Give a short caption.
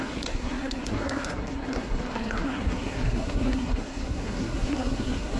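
A 2019 Giant Trance 3 full-suspension mountain bike rolling fast down a dirt singletrack, heard from its handlebar: a steady rumble of knobby tyres on the trail, with wind buffeting the microphone.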